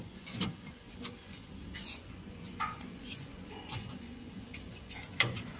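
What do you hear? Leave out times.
Irregular clicks and clatter of heavy-duty multi-pin industrial cable connectors being handled and plugged into a machine cabinet, over a faint low steady hum.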